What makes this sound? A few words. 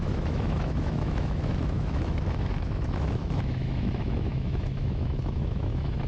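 vehicle engine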